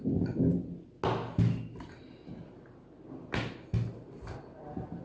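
Wooden rolling pin rolling out stuffed paratha dough on a rolling board: a soft rolling rumble broken by a few sharp knocks as the pin strikes the board, a pair about one and a half seconds in and another pair past three and a half seconds.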